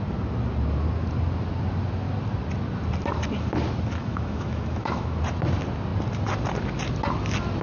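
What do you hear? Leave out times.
Tennis ball rally against a practice backboard.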